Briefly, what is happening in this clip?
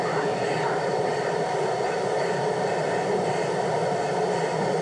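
Rack-railway steam train running steadily on its track while descending a steep grade.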